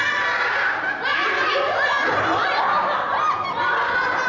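A group of children laughing together, many voices overlapping.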